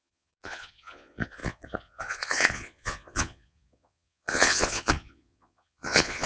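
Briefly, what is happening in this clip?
Close, loud crunching and chewing of raw purple sugarcane.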